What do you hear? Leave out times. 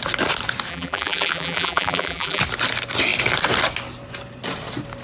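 A 1991 Fleer basketball card pack being torn open by hand.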